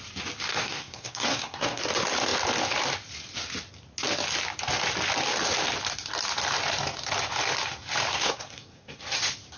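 Small clear plastic bags of round diamond painting drills crinkling as they are handled and laid out one by one, in irregular rustles with short pauses.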